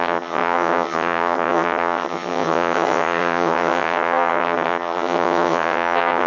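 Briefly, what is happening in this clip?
Hitachi hydraulic excavators working under load, their diesel engines and hydraulics running while the bucket drops soil into a dump truck's steel bed, with frequent crunching and clattering of earth and clods.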